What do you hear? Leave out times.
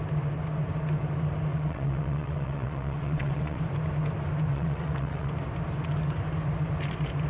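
Steady drone of a car's engine and road noise heard from inside the cabin while driving.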